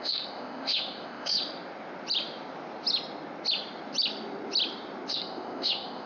Soundscapes > Nature
Short Burst of Bird Twittering
Short clip of sparrow in an urban street, recorded on phone.
bird, chirp, sparrow, short-clip, twittering, tweet, tweeting